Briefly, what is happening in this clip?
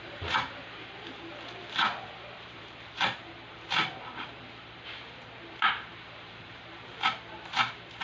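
Kitchen knife chopping celery on a wooden cutting board: sharp knocks of the blade on the wood.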